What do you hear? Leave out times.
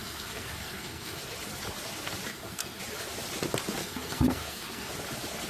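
Split-bamboo strips being laid and woven by hand, giving a few light clicks and taps.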